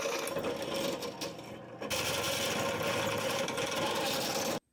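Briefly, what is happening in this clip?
Benchtop drill press running, its twist bit cutting through a flat metal bar. The motor hum comes first.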